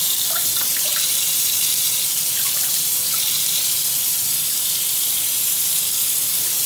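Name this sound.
water tap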